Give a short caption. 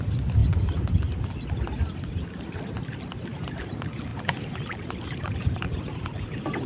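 Wind rumbling on the microphone over a steady high-pitched insect drone, with scattered light clicks.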